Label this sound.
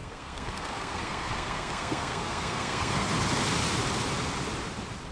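wave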